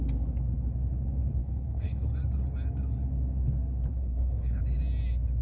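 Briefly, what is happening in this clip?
Car on the move.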